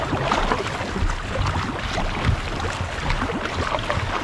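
Fishing kayak being paddled at sea: the paddle blades dip and splash and water laps against the hull, an irregular run of soft splashes over a steady wash.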